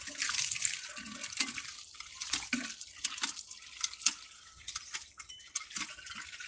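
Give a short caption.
Water gushing from the spout of a cast-iron hand pump and splashing onto the ground as its handle is worked.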